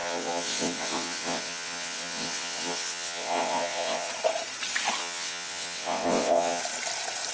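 Kitchen tap running steadily into a sink while a container is rinsed out under the stream. The splashing grows louder in spells: at the start, about three and a half seconds in, and again about six seconds in.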